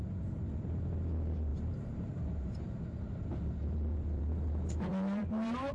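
Bus engine and road noise heard from inside the moving bus: a steady low rumble, strongest from about a half to four and a half seconds in.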